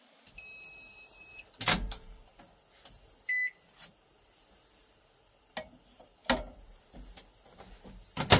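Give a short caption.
A compact PLANT microwave oven in use: a few knocks of its door and short beeps from its keypad.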